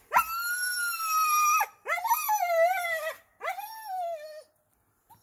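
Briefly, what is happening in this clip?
A dog whining and howling in a string of drawn-out calls, each sliding down in pitch as it ends, with short pauses between them.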